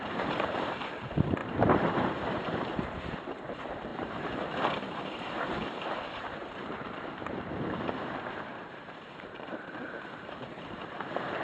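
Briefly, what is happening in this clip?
Skis sliding and scraping over packed snow, rising and falling in swells, with wind rushing over the microphone of a camera carried by a moving skier.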